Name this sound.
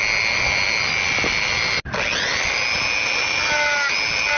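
rotary tool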